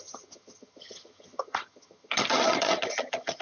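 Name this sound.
aluminium foil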